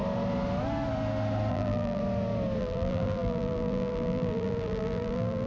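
FPV racing quadcopter's brushless motors whining steadily, the pitch rising and falling smoothly with the throttle, with a brief rise about a second in.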